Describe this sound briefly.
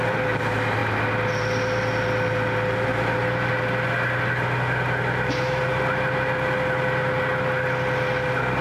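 Vehicle engine and road noise heard from inside the cab while driving slowly, a steady drone with a constant hum.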